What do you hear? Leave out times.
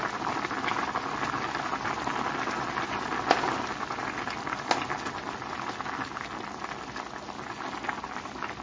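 Pot of sponge gourd and chicken soup boiling steadily with a constant bubbling hiss. A few sharp single clicks come from the stirring spoon knocking the pot.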